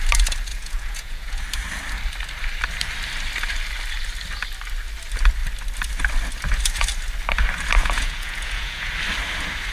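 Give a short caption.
Mountain bike riding down a dirt and gravel trail, heard from a helmet-mounted camera: many sharp rattles and knocks from the bike over bumps, tyre noise on the ground, and a steady low rumble of wind on the microphone.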